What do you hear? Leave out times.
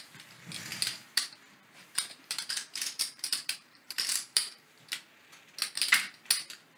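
Clay poker chips clicking together in irregular clusters as players handle and stack them.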